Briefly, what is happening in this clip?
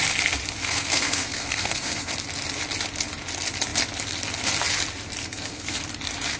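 Plastic bread bag crinkling and rustling irregularly as slices of white sandwich bread are pulled out and stacked, over a steady low hum.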